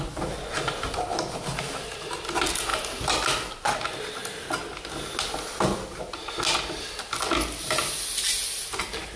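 Irregular light clicks and rustling as stiff 12-gauge Romex wires are bent and folded into an electrical box by hand, with a few sharper clicks among them.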